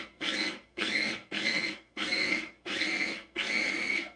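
Electric food processor pulsed again and again, about two pulses a second, each a motor whine that rises and levels off before cutting out, as it grinds a thick hazelnut-and-chocolate paste. The motor is straining under the load and is overheating to the point of smelling burnt.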